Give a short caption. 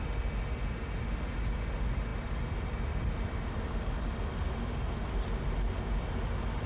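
City street traffic: a steady low rumble of passing vehicles.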